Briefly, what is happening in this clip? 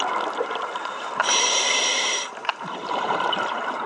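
Scuba diver breathing through a regulator underwater.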